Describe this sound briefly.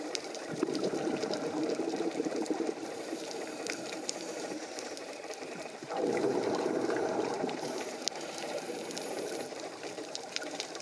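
Scuba regulator breathing underwater.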